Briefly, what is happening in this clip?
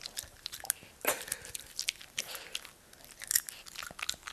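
Italian greyhounds crunching and chewing hand-fed popcorn right under a microphone: irregular crisp crunches and mouth sounds.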